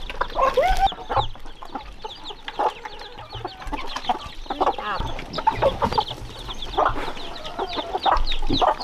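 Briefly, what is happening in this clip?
A flock of free-range chickens clucking and calling as they are fed, with many short clicks throughout.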